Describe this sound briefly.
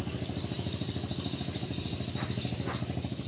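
A small engine running steadily at an even speed, with faint high chirping above it.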